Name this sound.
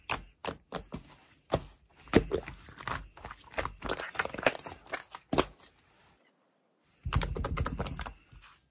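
slime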